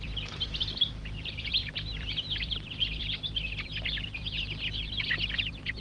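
Domestic chicks peeping: a rapid, overlapping stream of short, high, downward-sliding peeps from a chick cut off from its flock in a maze, calling for the others.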